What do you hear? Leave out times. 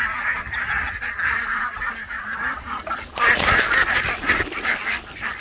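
A flock of domestic ducks quacking continuously, many calls overlapping.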